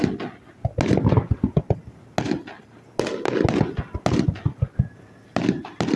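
Fireworks display: aerial shells bursting with sharp bangs in irregular succession, including a quick run of crackling pops about a second in and a denser volley of bangs a little past the middle.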